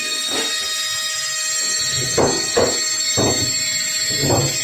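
Jeweller's rotary micromotor handpiece running with a steady high whine, its bit cutting into a gold ring, with about five brief scraping touches as the bit meets the metal.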